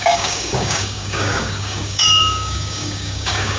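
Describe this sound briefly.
Nitro draught stout poured from a widget can held upside down into a pint glass.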